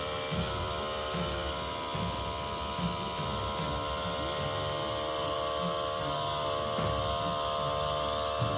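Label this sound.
snowplow train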